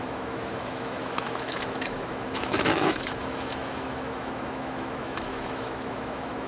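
A caulking gun handled and set down on loose gravel: a few light clicks, then one brief loud crunch of stones about two and a half seconds in. A faint steady hum runs underneath.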